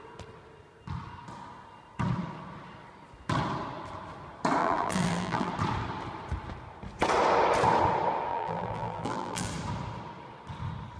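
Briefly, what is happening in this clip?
Racquetball in play: a string of sharp smacks as the ball is struck by racquets and hits the court walls, each one ringing out in the hard-walled court.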